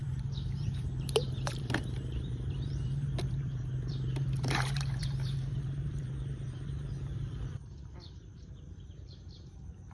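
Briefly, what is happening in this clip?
Outdoor ambience.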